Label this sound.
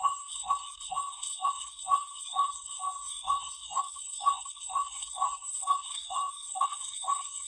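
night animal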